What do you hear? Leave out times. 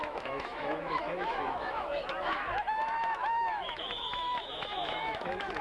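Sideline spectators shouting and cheering, many voices overlapping.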